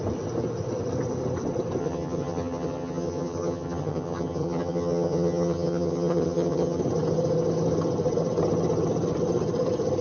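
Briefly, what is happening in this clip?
Ride-on miniature railway train running along its track, the locomotive's drive and the wheels on the rails making a steady mechanical running sound.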